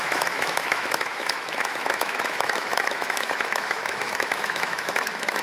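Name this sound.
applause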